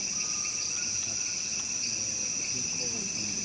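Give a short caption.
Rainforest insect chorus: a steady, high-pitched buzzing at several pitches at once.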